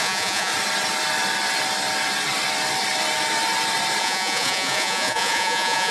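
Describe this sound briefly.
Sawmill saw running and cutting through timber.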